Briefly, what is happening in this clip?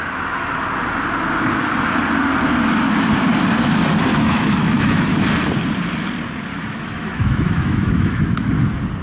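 Cars driving past on a street. A passenger van approaches and passes close by.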